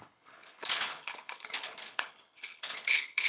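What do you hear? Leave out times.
Hand hammer striking the hot jaws of a pair of forged scroll tongs on a steel anvil.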